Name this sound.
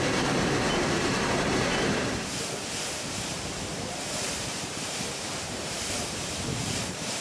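ship wake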